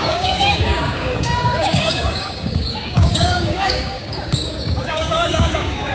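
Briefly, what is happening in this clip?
A basketball bouncing on a hardwood gym floor during a game, with the voices of players and spectators calling out across the court.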